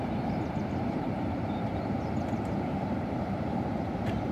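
Floodwater rushing down the spillway chutes of Bhakra Dam from its open flood gates: a steady, deep, even rush of falling water.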